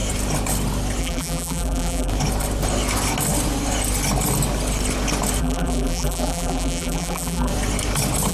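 Small hand-cranked wooden automaton being turned: its crank-slider mechanism, where a crank pushes a rod that moves the figure up and down, gives soft, irregular wooden clicks and taps, several a second, over a low steady hum.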